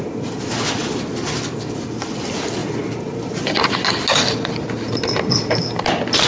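A toy ball landing and rolling on a rug, with kittens scrabbling after it: light rustling at first, then a burst of clicks and pattering about four seconds in and one sharp tap near the end. A thin high steady tone sounds over the last two seconds.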